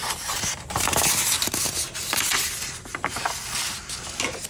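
Page of a picture book being turned by hand: paper rustling and sliding, with one sharp flap of the page about halfway through and a few light taps after.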